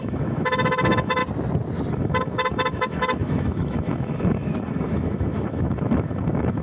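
A vehicle horn honking: a short beep, a longer blast about half a second in, then a quick run of about six short beeps around two and a half seconds in, over steady wind rush and road noise from riding.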